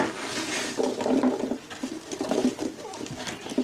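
Irregular rustling, light taps and a few sharper knocks as plastic tubs and packing are handled.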